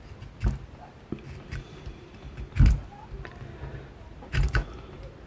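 Small metal handheld pencil sharpener being turned on a black drawing pencil, its blade shaving the wood and lead in a handful of short, irregular scrapes and clicks; the loudest comes about two and a half seconds in.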